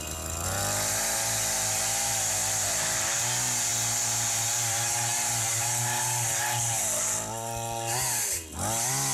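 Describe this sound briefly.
Two-stroke engine of a Meec string trimmer driving a converted Biltema chainsaw attachment through a log.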